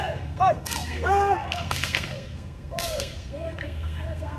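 Several long thin kung fu staffs swung fast through the air, each swing a whistling swish that rises and falls in pitch, overlapping from many students at once. A few sharp knocks are mixed in.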